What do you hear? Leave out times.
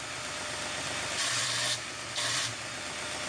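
A 2x72 belt grinder running steadily while a hardened steel knife blank is passed over its coarse 36-grit belt on a surface grinding attachment.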